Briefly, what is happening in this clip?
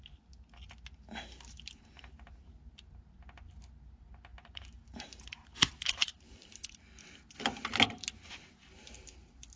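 Small metal connector pins and a plastic wiring connector being handled by hand.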